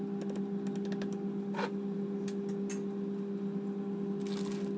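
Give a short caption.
A metal spoon stirring thick pandan-coloured kue lapis batter in a plastic bowl: soft wet squishing with light scattered clicks of the spoon against the bowl, over a steady hum.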